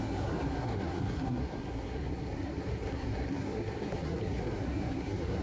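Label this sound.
diesel locomotive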